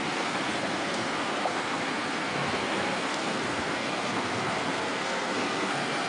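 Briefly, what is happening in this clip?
Shallow stream running steadily, an even rush of water with no let-up, with now and then a faint small click.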